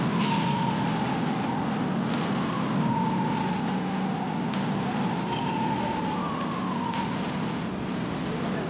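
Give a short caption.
Outdoor ambience of a football training ground: a steady noise haze.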